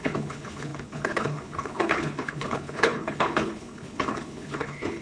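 Irregular light clicks and taps of plastic toy parts being handled and fitted together.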